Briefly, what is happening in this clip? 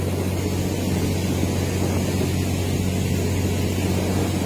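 Boat engine droning steadily at a low pitch under a rushing hiss, heard from on board a riverboat under way.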